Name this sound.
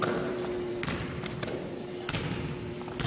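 basketball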